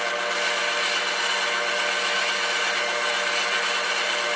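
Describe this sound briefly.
Benchtop drill press motor running at a steady pitch while a small 5/64-inch bit bores holes into a poplar board.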